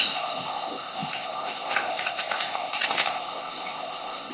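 Tomato-onion masala, thinned with a little water, simmering and sizzling in a large metal pot with a steady hiss. A quick run of sharp clicks and pops comes around the middle, with a couple more near the end.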